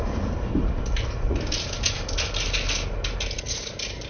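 Brown sugar sprinkled by hand over unbaked rugelach on a parchment-lined baking tray: a faint, irregular patter of grains on the paper and dough, starting about a second in.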